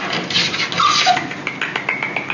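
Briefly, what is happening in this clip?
Husky puppies' claws scratching and scrabbling on a wooden board and tile floor.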